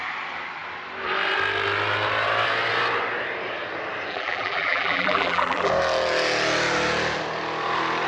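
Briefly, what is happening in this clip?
American muscle and sports cars lapping a racetrack one after another, their engines pulling hard, rising in pitch through each gear and dropping back at the upshifts. There are several separate passes.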